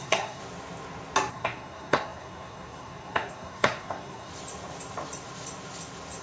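A cooking spoon stirring in a pan, scraping and knocking against its sides in irregular clinks while tomatoes and ginger-garlic paste fry in oil.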